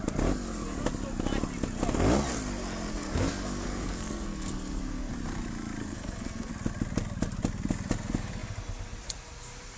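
Trials motorcycle being kicked over without starting: a few knocks, then a whir that slowly falls in pitch and fades over a few seconds. The engine does not catch, and the riders wonder whether an electrical fault is keeping current from reaching it.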